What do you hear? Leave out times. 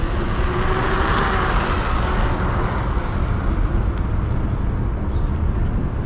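City street traffic.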